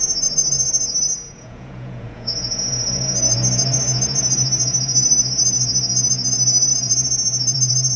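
Smartphone speaker playing a rapid, high-pitched chirping tone sequence: the sound-coded Wi-Fi network name and password, sent to the KW02C doorbell's microphone for setup. The tones break off for about a second, start again and stop near the end, over a low background hum.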